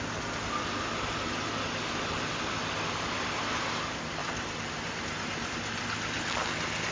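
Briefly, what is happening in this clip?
1977 Dodge W250 pickup's 318 cubic-inch V8 gasoline engine running steadily as the truck drives around at low speed, with tyre and road noise.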